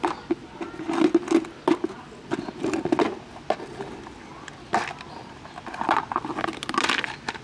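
Clip-lock plastic food container being unlatched and opened by hand: a run of sharp plastic snaps and clicks with crackling rattles between them, the loudest snaps about four and a half seconds in and near the end.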